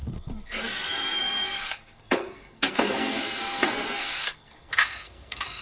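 Cordless drill-driver working screws in an air-conditioner condenser's sheet-metal cabinet. Its motor whine rises as it spins up and then holds steady, in two runs of a second or two each, followed by a few short bursts near the end.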